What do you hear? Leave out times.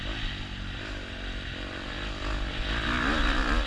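KTM motocross bike engine being ridden hard, revving up and dropping back again and again as the rider accelerates, shifts and backs off, with a steady low rumble underneath.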